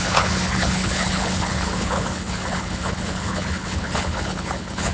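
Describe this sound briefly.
Horse of an Amish buggy clip-clopping along the road.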